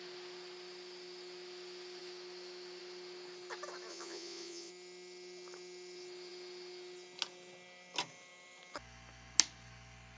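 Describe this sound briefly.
Hot air rework station's blower running with a steady hum while hot air is played over 3D-printed plastic strands, with a few light clicks of handling.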